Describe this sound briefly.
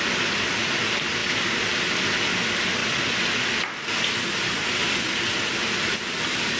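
Gopchang (small intestines) sizzling steadily as they fry in a frying pan.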